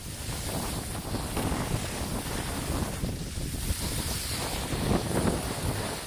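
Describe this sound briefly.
Wind rushing over the microphone of a camera moving down a ski slope, mixed with the hiss of a board or skis scraping over packed snow.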